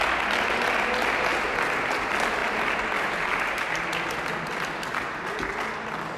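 Onlookers applauding: dense clapping that slowly dies away.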